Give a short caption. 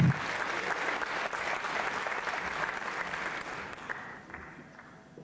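Audience applauding in a hall.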